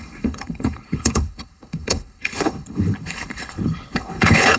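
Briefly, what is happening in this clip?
Handling noises of rubber-gloved hands working a rag and the plastic fuel-line quick-connect on top of a car's in-tank fuel pump module: scattered clicks, taps and rustles.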